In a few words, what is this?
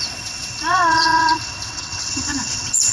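monkey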